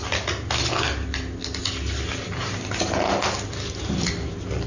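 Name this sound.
book pages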